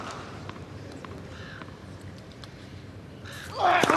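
Hushed tennis stadium crowd: a faint murmur with a few small clicks. Near the end a loud call with a falling pitch rises out of a sudden swell of crowd noise.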